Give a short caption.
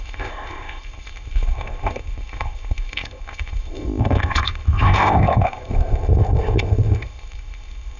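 Underwater water noise on a swimmer's action camera.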